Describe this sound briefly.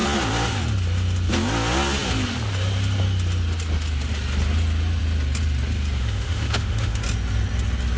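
Honda Talon X side-by-side's 999 cc parallel-twin engine running through an aftermarket Evo Performance exhaust while being driven on a trail. The revs rise and fall over and over, over a steady deep exhaust rumble.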